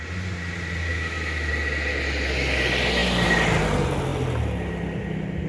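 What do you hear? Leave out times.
A Chevrolet Beretta's 60-degree V6 through a custom 2.5-inch exhaust with a fiberglass-packed muffler and a spring-loaded valve drives past.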